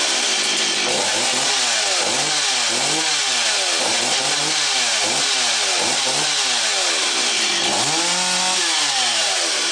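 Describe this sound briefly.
Stihl MS260 two-stroke chainsaw running after its no-start fix.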